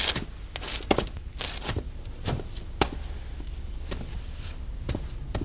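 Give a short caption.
Soft, irregular taps and cloth rustling, about a dozen light strokes spread unevenly, over a low steady hum.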